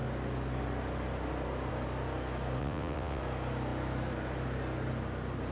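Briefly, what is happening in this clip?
Steady low rumble of a running motor vehicle, a constant deep hum under a wash of noise.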